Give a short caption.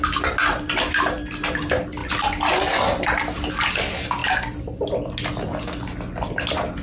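Shallow bathwater sloshing and splashing around a pug puppy's legs as it wades and paws at the tub wall.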